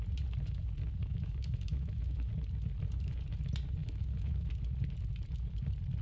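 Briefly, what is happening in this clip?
A loud, steady low rumble with faint scattered crackles.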